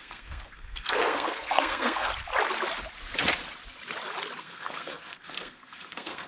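Shallow stream water sloshing and splashing as a person wades and pushes leafy branches down into a stick dam. It is loudest from about one to four seconds in, then settles to softer splashing and trickling.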